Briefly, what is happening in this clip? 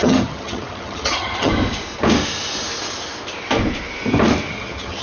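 Knocks and thuds in pairs.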